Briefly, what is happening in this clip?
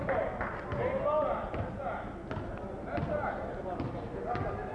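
Basketball bouncing repeatedly on a hardwood gym floor as it is dribbled, with players' and spectators' voices calling out.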